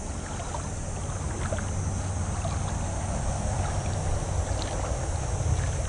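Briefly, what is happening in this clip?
Kayak being moved along a shallow creek: paddle and water sounds swirling and splashing against the hull, with scattered small knocks and a steady high hiss.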